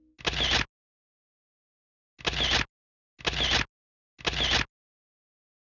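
Four short, loud bursts of hissing noise, each about half a second long. The first comes near the start and the other three follow about a second apart, with dead silence between them.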